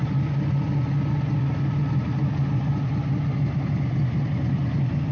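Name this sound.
car engine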